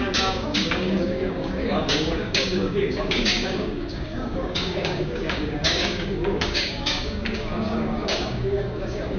Elderly welfare gathering hall, A group of elderly are playing chess, Sing karaoke, Binaural recordings, Sony PCM D100+ Soundman OKM II